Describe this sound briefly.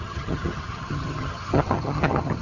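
John Deere 6210R tractor's six-cylinder diesel engine idling steadily.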